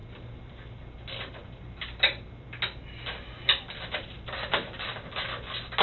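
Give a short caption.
Socket ratchet clicking in short irregular runs of quick clicks as a nut is loosened on the pinsetter's elevator, letting the elevator chain go slack.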